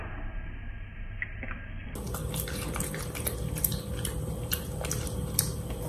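A Bichon Frise chewing sweet corn kernels: quiet, irregular wet clicks and crunches from its mouth.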